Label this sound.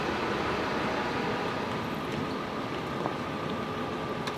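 bus engine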